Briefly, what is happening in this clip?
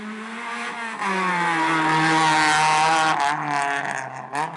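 A car's engine at full throttle on a timed lap.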